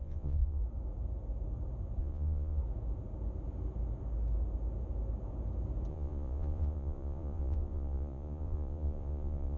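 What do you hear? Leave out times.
Steady road and engine rumble of a car driving, heard from inside the cabin through a dashcam microphone, with no sudden events.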